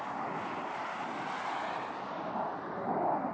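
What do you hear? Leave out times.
Fighter jet's engines during a display climb: a loud, steady rushing jet noise.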